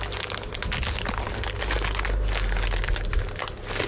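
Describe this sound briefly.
Plastic packaging crinkling as small plastic push-fit plumbing fittings are handled and unpacked, with many short clicks and taps as the parts are picked up and set down on a glass tabletop.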